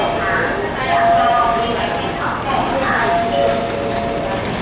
Fengshan Station - Platform
in the station platform waiting for the train, Sony Hi-MD MZ-RH1, Rode NT4